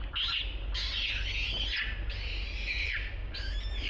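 Baby macaque crying: a string of high, shrill cries, some over a second long, several sliding down in pitch at the end.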